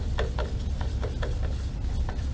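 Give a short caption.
Two-part epoxy being stirred by hand in a small plastic mixing cup: light scraping and irregular little clicks of the stirrer against the cup. A steady low hum runs underneath.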